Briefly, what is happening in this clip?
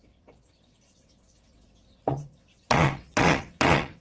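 Brass-headed carving mallet striking the handle of a chisel, driving it into wood.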